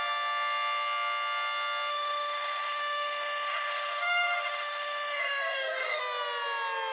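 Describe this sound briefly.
Federal Signal 3T22 three-phase outdoor warning siren sounding its attack signal.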